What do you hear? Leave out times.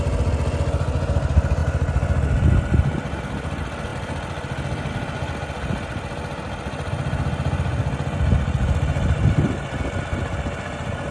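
Small engine of a water pump running steadily at an even speed, pumping water out of the pond. A deeper rumble underneath swells and fades several times.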